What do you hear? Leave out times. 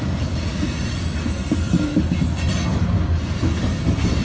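Freight train tank cars and boxcars rolling past close by: a steady rumble of steel wheels on rail with wheel squeal.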